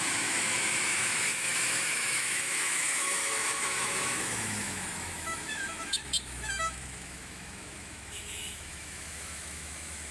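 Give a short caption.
Heavy diesel lorries climbing a hill with engines running loud, mixed with passing cars and motorcycles.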